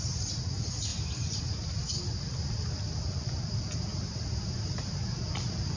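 Baby long-tailed macaque giving a run of shrill distress cries, each falling in pitch, over the first two seconds. After that only a steady high-pitched hiss remains, with two faint clicks.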